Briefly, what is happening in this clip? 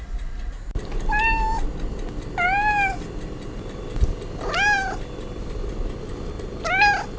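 A cat meowing over and over.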